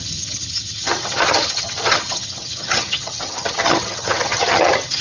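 Butter sizzling in a hot stainless steel skillet with thyme leaves: a steady hiss broken by irregular crackles and pops.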